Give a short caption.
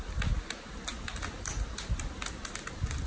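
Wood fire crackling in the fireboxes of a wood-fired climbing kiln (noborigama) during a firing: irregular sharp snaps and pops over a low rumble.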